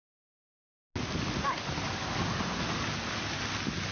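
Silence, then about a second in a fountain's water jets splashing into the basin begin at once: a loud, steady, even spray.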